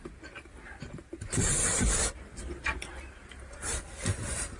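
Close-up eating sounds: fingers gathering rice on a plate and chewing, with one louder rubbing scrape lasting under a second about one and a half seconds in, then a few small clicks.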